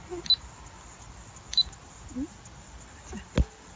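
A rifle fires a single sharp shot about three and a half seconds in. Two faint ticks come before it.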